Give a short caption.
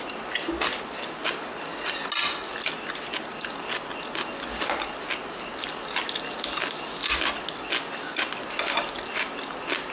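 Close-miked eating: chewing of bean-sprout rice and crunching of stuffed cucumber kimchi, with many small mouth clicks and crunches.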